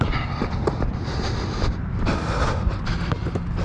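Wilson NCAA Replica basketball bouncing on a hard outdoor court: a few separate sharp smacks, two close together near the start and one more near the end, over a steady low rumble.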